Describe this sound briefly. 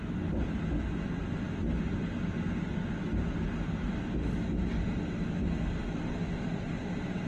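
Electric train running along the track, heard from the cab: a steady low rumble with sharp knocks of the wheels over the rails.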